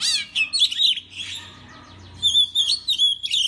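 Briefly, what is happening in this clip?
Oriental magpie-robin (kacer) singing.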